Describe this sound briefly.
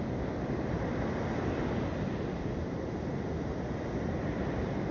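Sea surf breaking and wind blowing across the microphone: a steady, even rushing noise with a heavy low rumble.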